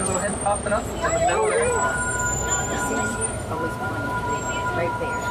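Safari ride truck running at low speed with a low engine rumble, heard from aboard. A steady high whine joins about one and a half seconds in and holds.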